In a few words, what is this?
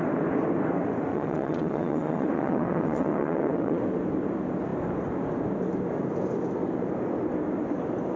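jet aircraft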